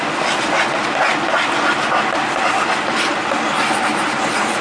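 Chalk writing on a blackboard: a quick run of short taps and scrapes as letters are written, over a steady background hiss.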